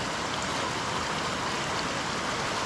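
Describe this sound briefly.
Small rocky trout stream running steadily over rocks and riffles, an even rush of water.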